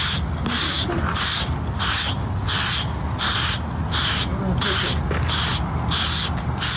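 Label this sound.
grooming block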